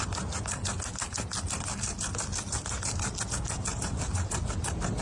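Rabbit chewing leafy greens close to the microphone: a fast, continuous run of crisp crunching clicks over a low steady hum.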